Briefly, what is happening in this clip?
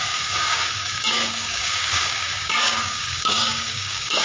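Fried rice being stir-fried in a large metal wok: a metal spatula scrapes and tosses the rice over a steady sizzle.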